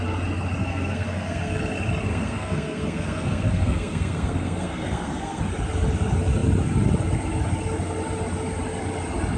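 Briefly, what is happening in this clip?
Heavy road traffic on a hairpin bend: a low, steady engine drone from a tanker lorry and a bus taking the curve.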